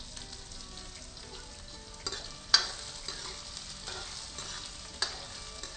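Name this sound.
frying onions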